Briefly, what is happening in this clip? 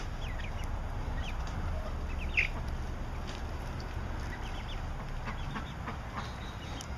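Young five-week-old brown leghorn and mixed-breed chickens cheeping in quick clusters of short, high chirps.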